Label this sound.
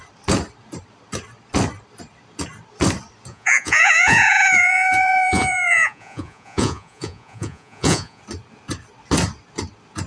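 rooster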